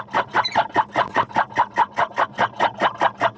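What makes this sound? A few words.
fishing line abrasion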